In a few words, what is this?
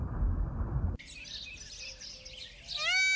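peacock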